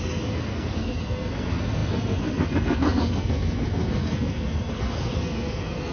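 Intermodal freight train cars rolling past with a steady rumble of steel wheels on rail. About two and a half seconds in there is a quick run of clacks.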